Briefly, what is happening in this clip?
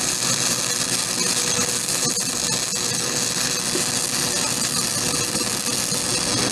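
Wire-feed welder arc crackling steadily as a bead is run on a steel bumper bracket patch.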